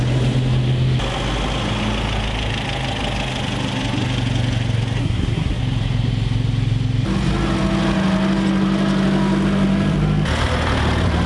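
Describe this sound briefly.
Engines of classic cars driving slowly past one after another, each car's note steady and low, changing abruptly several times as the picture cuts.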